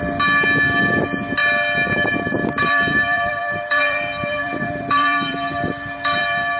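Church bell ringing, struck about once a second with each stroke ringing on into the next.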